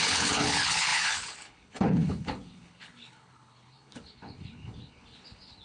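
Power drill with a half-inch bit running as it reams out a hole in the pickup bed's sheet metal to fit a rivet nut, then stopping about a second in. A sharp knock follows, the loudest sound, then a few light clicks and taps.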